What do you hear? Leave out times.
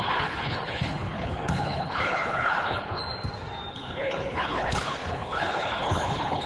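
Volleyball rally on a gym court: sharp knocks of the ball being passed and hit, mixed with players' calls and shouts and spectators' voices throughout.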